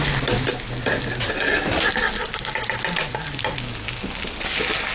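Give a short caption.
Food frying in hot oil, a steady sizzle with many sharp crackles.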